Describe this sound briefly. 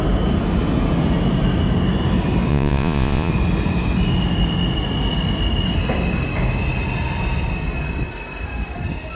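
R160 subway train running into the station and braking to a stop: a heavy steady rumble of wheels on rail.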